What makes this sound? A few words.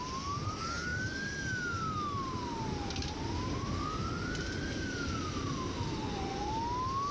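siren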